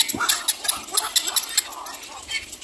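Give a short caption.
Cormorant nesting colony.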